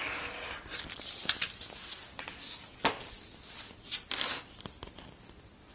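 Utility knife drawn along a steel ruler, cutting through a sheet of board with the grain in a series of faint strokes, with a sharp click about two and a half seconds in.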